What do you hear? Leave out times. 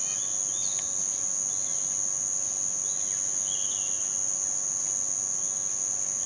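Steady high-pitched insect drone throughout.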